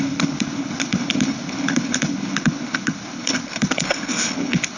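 Stylus tips ticking and tapping on an iPad's glass screen while a word is handwritten: a string of irregular faint clicks.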